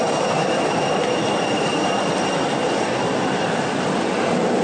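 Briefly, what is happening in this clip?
A train running, its wheels squealing in several long, steady high tones over a constant rolling noise.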